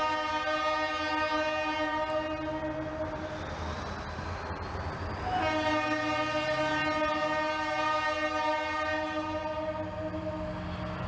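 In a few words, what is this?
train horn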